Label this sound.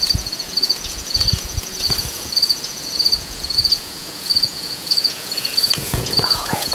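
insect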